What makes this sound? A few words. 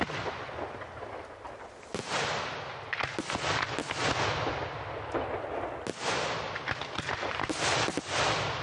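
fireworks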